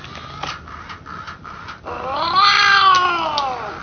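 FurReal Friends Torch dragon toy's speaker playing a recorded creature call: one meow-like cry that rises and then falls in pitch, lasting about two seconds from about halfway in. A few faint clicks come before it.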